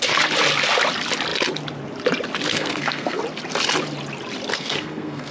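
Water splashing and sloshing in irregular bursts as sharks swirl and snap at bait at the surface.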